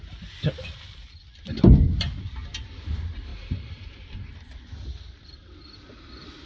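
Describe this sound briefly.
A few scattered clicks and knocks from hand tools working on bolts under a van while its gearbox is being removed.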